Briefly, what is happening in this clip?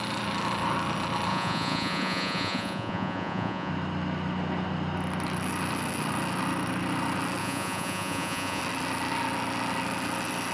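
Homemade bench grinder, a washing-machine motor spinning a normal grinding wheel, grinding the angles on a square steel lathe-tool bar: a steady motor hum under the rasp of steel on the wheel.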